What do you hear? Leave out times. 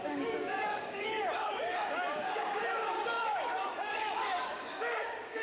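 Many voices shouting at once in a large gym: spectators and coaches yelling encouragement over each other during a wrestling bout, loud throughout.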